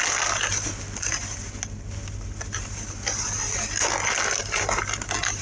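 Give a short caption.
Plastic and paper packaging rustling and crinkling as it is gathered up and handled, in irregular bursts with sharp crackles.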